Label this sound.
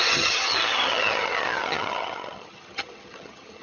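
chop saw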